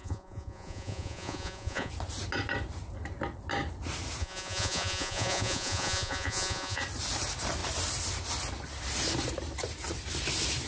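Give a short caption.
Handling of a chrome shower head and its packaging: scattered clinks and knocks of metal, some ringing briefly, with stretches of rustling from the plastic wrap and cardboard box.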